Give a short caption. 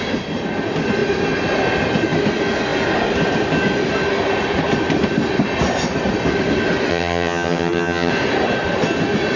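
Freight cars of a passing train rolling steadily on the rails, with a continuous wheel-on-rail rumble and clicking over the rail joints. Thin, held wheel squeal rides over it.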